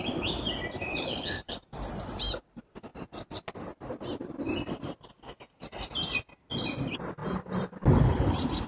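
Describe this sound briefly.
Blue tit chicks calling from the nest box.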